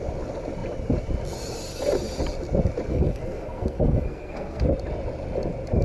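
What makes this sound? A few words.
wind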